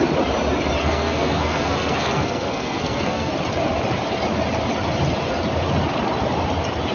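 Semi-truck's diesel engine running steadily while the truck is manoeuvred to back up to a loading ramp, with a brief louder stretch near the end.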